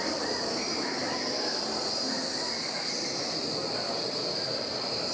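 Steady ambience of a busy exhibition hall: a constant high-pitched whine over indistinct crowd voices.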